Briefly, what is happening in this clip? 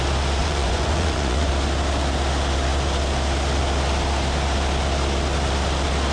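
Steady drone of a light propeller airplane's engine and propeller, heard from inside the cabin in flight: a strong, unbroken low hum with steady tones above it.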